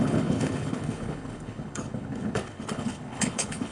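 Metal cooking utensils clinking sharply against a steel griddle: several quick strikes in the second half, the loudest two close together near the end. A low rumble runs underneath in the first second or so.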